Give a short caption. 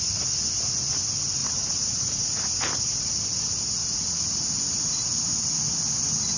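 Dense insect chorus: a steady, high-pitched, hiss-like droning with no breaks, over a faint low rumble, with a few small ticks.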